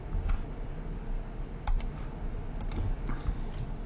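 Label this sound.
computer mouse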